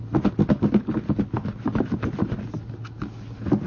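Bok choy leaves shaken hard inside a bowl covered with a plastic lid, rattling and thudding against the bowl and lid in quick repeated strokes as they are tossed to coat them in oil and salt.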